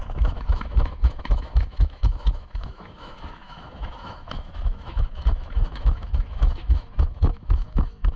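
Running footsteps and gear jolting a body-worn camera: heavy thumps about three a second, with a quieter stretch around three to four seconds in.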